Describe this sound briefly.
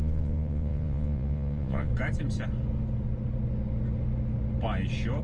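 Scania S500 truck's V8 diesel engine running under way at road speed, a loud steady low drone whose tone shifts a few times as the load and speed change.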